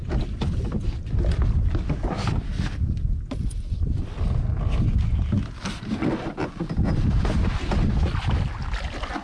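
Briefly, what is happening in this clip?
Wind buffeting the microphone in uneven gusts, with intermittent splashing as a hooked fish thrashes at the water's surface beside the boat.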